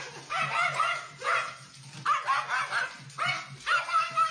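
A dog giving short, high-pitched cries that rise and fall, about six in a row, over a low steady hum.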